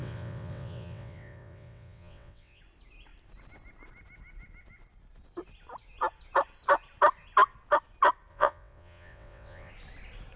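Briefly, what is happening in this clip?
Wild turkeys calling.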